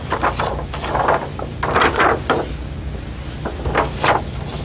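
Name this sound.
plastic sheet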